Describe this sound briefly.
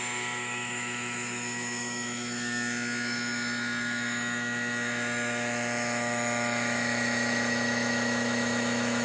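Sparx electric skate sharpener running with a hockey skate clamped in it: a noisy, steady buzzing hum of its motor and grinding wheel.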